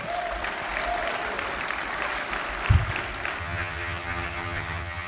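Audience applauding steadily, a dense patter of many hands clapping that eases slightly near the end. A low thump sounds about two and a half seconds in.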